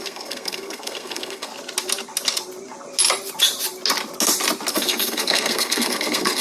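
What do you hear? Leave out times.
Hand ratchet clicking in quick runs as 16mm bolts are undone, with a few sharper metal knocks in between.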